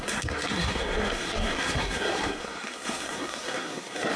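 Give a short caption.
Airsoft replicas firing.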